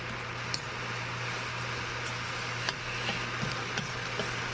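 Wooden spatula stirring enoki mushrooms in sauce in a nonstick frying pan, with several light knocks and scrapes against the pan over a steady low hum and hiss.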